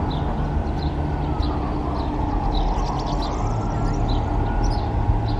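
Distant airport noise: a low rumble with a whine that slowly rises and falls, and a bird chirping over it about twice a second.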